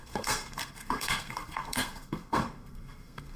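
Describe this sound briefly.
Card boxes and their packaging being handled and set down in a plastic bin.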